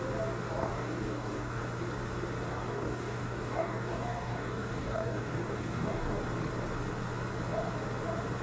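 Room tone of a recording: a steady low hum under an even hiss, with faint indistinct sounds scattered through it.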